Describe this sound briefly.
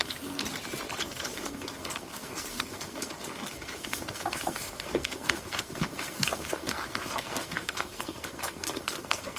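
Zwartbles lambs suckling on bottle teats: faint, irregular sucking and clicking.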